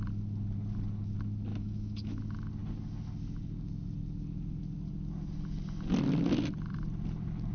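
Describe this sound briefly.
Vehicle engine and road noise heard from inside the cab while driving.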